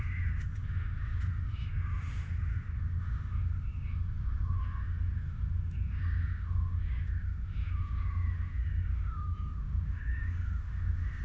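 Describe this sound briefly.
Many short bird calls overlapping continuously, like a flock calling, over a steady low rumble.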